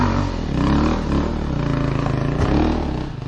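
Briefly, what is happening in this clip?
Enduro motorcycle engine running under way off-road, the revs constantly rising and falling. It eases off for a spell.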